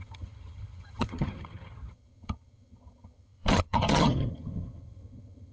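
Two shotgun blasts about half a second apart, about three and a half seconds in, fired at Canada geese passing overhead, each report rolling away afterwards.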